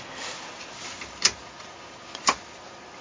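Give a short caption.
About nine sharp, irregularly spaced clicks from a control on the bench test setup being stepped down to lower the current through the load.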